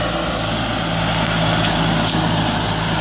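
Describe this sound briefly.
Kubota M6040SU tractor's diesel engine running at a steady pitch as the tractor drives along.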